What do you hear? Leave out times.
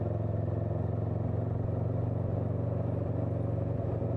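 Motorcycle engine running at town speed under the rider, its pitch rising and falling as the throttle opens and closes.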